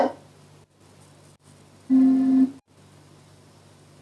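Television sound chopped into fragments as cable channels are switched: a short snatch of audio, then a steady held tone for about half a second, with brief silent dropouts between channels.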